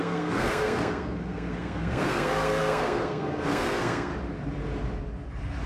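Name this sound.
car engine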